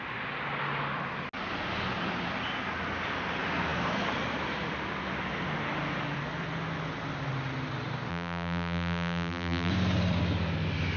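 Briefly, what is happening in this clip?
A sport motorcycle's engine revving hard.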